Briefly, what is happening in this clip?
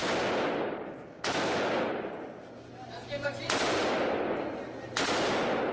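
Rifle gunfire in an indoor range.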